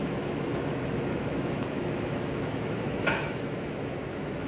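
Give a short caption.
Steady rumble of an R143 subway car running, heard from inside the car.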